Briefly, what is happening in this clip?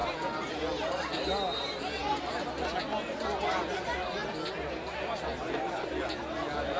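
Several people talking and calling out at once, an overlapping chatter of voices, with a low rumble underneath.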